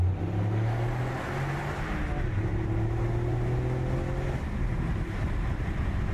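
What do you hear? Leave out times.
Toyota GR Yaris's turbocharged 1.6-litre three-cylinder engine under hard acceleration, heard from inside the cabin.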